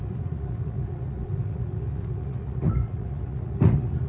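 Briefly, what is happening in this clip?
Jet airliner cabin noise while the plane rolls on the ground: a steady low rumble with an engine hum, and three short thumps from the plane rolling over the pavement.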